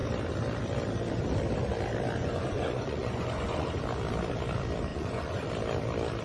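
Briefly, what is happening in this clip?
Rescue helicopter hovering, heard from aboard at the open hoist door: a loud, steady rotor and engine noise with a constant drone and rushing air throughout.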